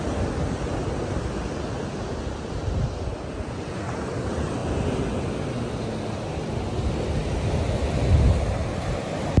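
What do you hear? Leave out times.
Choppy, wind-driven lake waves breaking and washing onto a pebble and rock shore in a steady surf, with wind buffeting the microphone in low gusts.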